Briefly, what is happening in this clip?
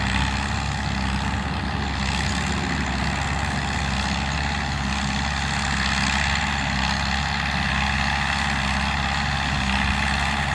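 Vintage tractor engine running steadily under load, pulling a small square baler through a hay windrow.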